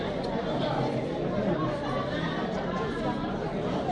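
Crowd chatter: many people talking at once in a room, overlapping conversations with no single voice standing out.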